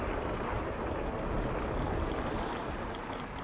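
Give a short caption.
Wind rushing over the microphone and tyre rumble from an electric scooter riding fast downhill on a dirt path.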